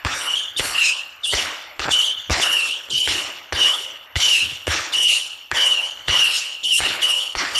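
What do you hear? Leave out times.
Fireworks going off.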